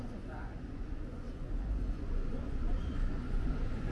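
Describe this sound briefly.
Indistinct talk of people nearby, no clear words, over a steady low rumble.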